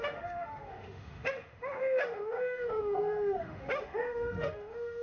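A pet dog howling and yelping from behind the closed front door: long howls that slide up and down in pitch, broken by a few short yelps, ending on a long steady howl. It is the dog's distress at being left alone as its owners go out.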